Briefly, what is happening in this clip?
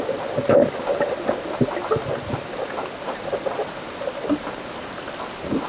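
Underwater sound through a diving camera in a river.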